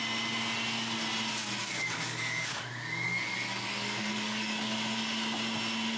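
Electric centrifugal juicer motor running steadily as celery, carrot and apple are pushed through it. A little over one and a half seconds in, its pitch drops as the produce is pressed down the feed chute and loads the motor, then climbs back up about two seconds later.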